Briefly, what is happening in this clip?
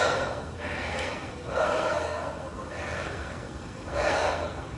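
A woman breathing hard from exertion during a dumbbell squat-and-twist exercise.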